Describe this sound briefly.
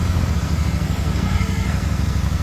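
Royal Enfield Super Meteor 650's 648 cc parallel-twin engine, started on the electric starter.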